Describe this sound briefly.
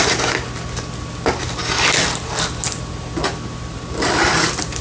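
Scissors slitting the packing tape on a small cardboard shipping box.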